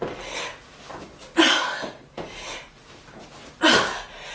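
A woman breathing hard from the exertion of burpees: about four forceful breaths, each starting suddenly and trailing off.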